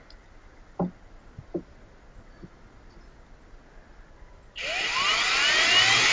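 Small cordless power screwdriver driving a screw into a wooden chair leg, starting about four and a half seconds in, its motor whine rising in pitch as it spins up. A couple of light wooden knocks come before it as the leg is handled.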